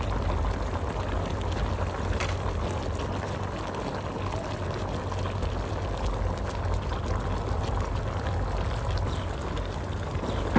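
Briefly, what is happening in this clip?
Chicken cooking in a large stainless steel pot, a steady sizzling and bubbling.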